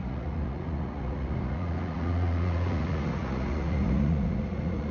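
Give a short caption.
British Rail Class 158 diesel multiple unit approaching on its underfloor diesel engines, the drone growing louder as it nears.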